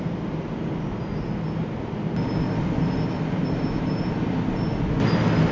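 Asphalt milling machine (cold planer) running steadily with a low engine drone as it mills off the old road surface. The sound grows a little louder near the end.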